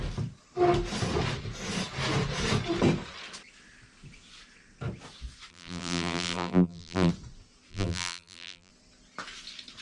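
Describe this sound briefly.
Wooden bed frame being taken apart by hand: scattered knocks, clatter and scraping of wooden panels, in several bursts with quiet pauses between.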